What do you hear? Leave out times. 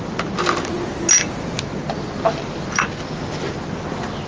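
Small glass tea glasses clinking against their saucers and the serving tray as tea is handed round: three sharp clinks with a brief high ring.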